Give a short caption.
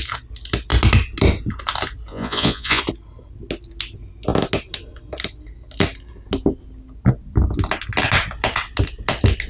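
Adhesive pull tabs being stripped out from under a smartphone's batteries to free them from the frame: a run of irregular crackling and short tearing sounds, with small clicks and knocks.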